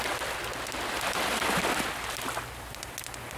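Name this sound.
sea waves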